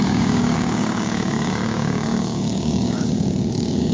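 Two racing go-karts' small engines running at speed, a steady buzzing drone as the karts pass close by and pull away down the dirt track, fading a little over the second half.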